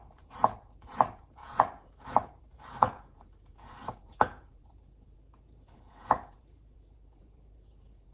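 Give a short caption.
Kitchen knife cutting a carrot on a wooden cutting board.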